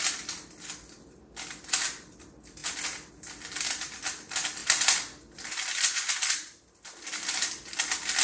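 A 3x3 speedcube is turned fast for about nine seconds, with dense rapid clicking and rattling of its layers. Near the end comes a single sharp thump as the cube is set down and the hands slap back onto the timer pads, stopping the solve.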